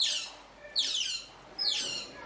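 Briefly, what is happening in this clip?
Otters chirping.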